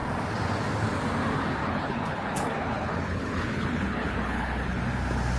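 Steady street traffic noise, a low rumble of passing cars, that cuts off abruptly near the end.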